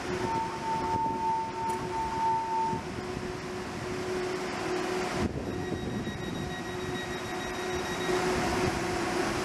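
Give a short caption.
Danhai light rail tram's electric running sound: a steady hum at the platform.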